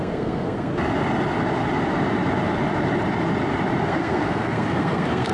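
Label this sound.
creek water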